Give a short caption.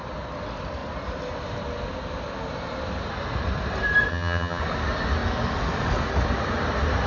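A Crotram TMK 2200 low-floor tram passing along street track: a rumble of wheels on rails and running gear that grows louder, peaks as it goes by and fades, with a few brief high squeaks.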